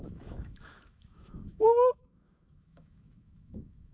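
Handling noise and light water sounds from a kayak while a freshly caught bass is held. About two seconds in comes one short, high call that rises slightly, the loudest sound here. A small tick follows near the end.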